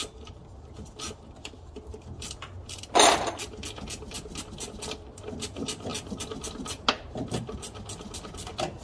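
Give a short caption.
Hand tools and metal engine parts clicking, scraping and knocking during work at the back of a V6's intake manifold.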